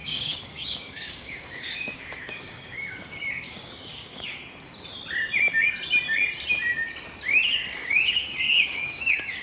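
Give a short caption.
Many small songbirds singing and chirping at once: a dense woodland chorus of overlapping high calls that swells and eases in waves.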